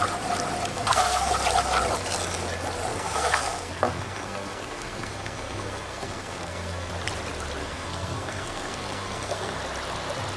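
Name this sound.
simmering sauce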